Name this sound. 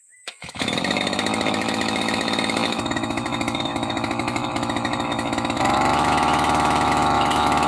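brush cutter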